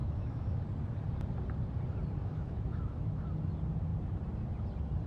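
A steady low rumble, with faint, short, scattered calls from waterbirds other than the silent, foraging egret.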